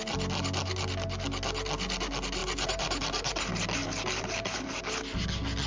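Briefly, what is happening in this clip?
Fine sandpaper rubbed by hand in quick repeated strokes along the cut edge of a frosted acrylic panel's circular fan cutout, smoothing the rough edge left by the coping saw.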